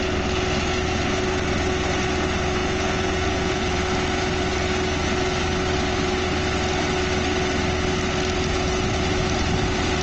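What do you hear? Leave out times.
Diesel engine of a Ditch Witch RT115 Quad tracked trencher running steadily under load as its vibratory plow pulls conduit through the ground, with a constant hum and low rumble.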